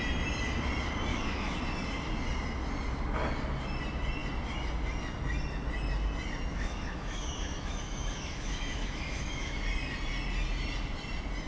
Stockholm, Crazy Seagulls
Crazy Seagulls echoing around the streets of Stockholm.